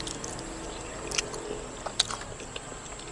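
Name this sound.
rooster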